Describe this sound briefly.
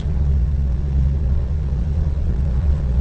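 Twin piston engines of a Cessna 402 running with a steady low drone, heard from inside the cockpit as the plane taxis.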